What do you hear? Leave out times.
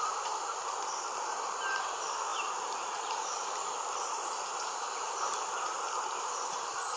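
Steady rainforest insect chorus: a constant high trilling over an even lower hum, with a few faint short chirps scattered through it.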